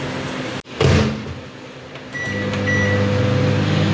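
Cookking microwave oven door shut with a thud about half a second in, then two short beeps as the oven is started, and the steady hum of the oven running begins, heating a mug of water.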